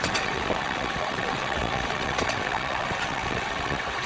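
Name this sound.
miniature locomotive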